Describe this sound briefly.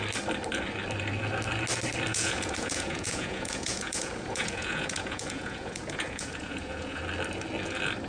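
Charcoal fire in a brazier crackling and snapping with sharp, irregular pops over a steady whirring hiss from a hand-cranked blower forcing air into the coals, which are heating branding irons red hot.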